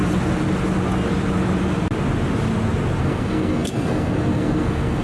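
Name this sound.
traffic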